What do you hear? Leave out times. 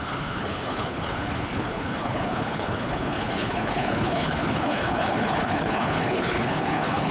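City traffic with diesel buses running and passing.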